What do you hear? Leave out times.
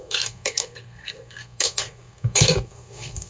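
A metal spoon clinking and scraping against the inside of a glass bottle as it stirs lemon dressing, in a run of short, sharp strokes.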